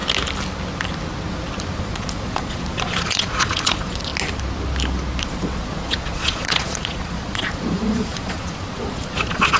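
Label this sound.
dog chewing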